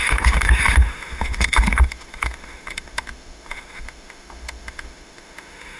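Skis sliding through powder snow, with a quick run of sharp clicks and knocks in the first two and a half seconds, then quieter sliding with only a few faint clicks.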